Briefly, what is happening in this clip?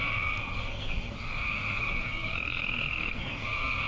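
Tree frogs calling.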